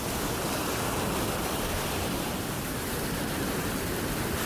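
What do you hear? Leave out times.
Ocean surf washing in steadily, with wind on the microphone.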